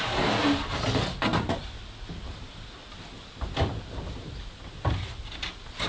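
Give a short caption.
Wooden boards being handled and set against a timber wall frame: a scraping slide of wood, scattered wood-on-wood knocks, and two sharper knocks close together late on.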